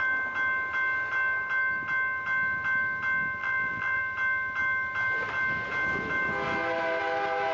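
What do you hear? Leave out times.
A CN freight locomotive's air horn blows the grade-crossing signal, long, long, short, long, as the train approaches.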